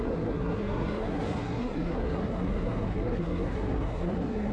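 Steady, loud rumble of a subway train running on a nearby track in the station.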